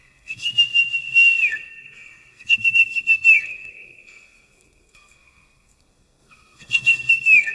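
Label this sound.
whistle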